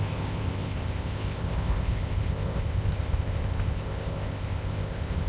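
Motor of a shikara tourist boat running steadily as it moves along the canal, a low rumble that grows stronger about one and a half seconds in.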